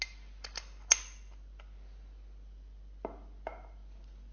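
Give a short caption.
A bottle of beer being opened: a few sharp metallic clicks and knocks of an opener on the crown cap.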